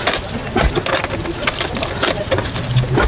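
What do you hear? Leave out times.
A handful of light, irregular metallic clicks and clinks from a hand tool working on the passenger foot peg mount's 10 mm bolts.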